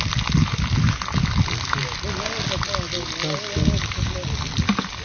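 Water running and trickling into a plastic tub of muddy concentrate wash, with low rumbling pulses and faint voices under it.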